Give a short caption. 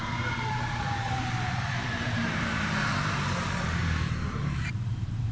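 Road traffic: a steady low rumble of vehicle engines.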